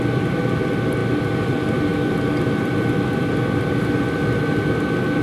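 A diesel heater running steadily: an even hum of noise with a constant high-pitched whine over it.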